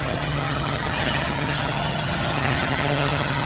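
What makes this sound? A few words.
tractor engine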